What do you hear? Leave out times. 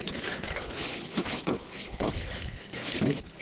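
Thin plastic trash bag rustling and crinkling as plastic bottles are pushed into it, with irregular sharp crackles.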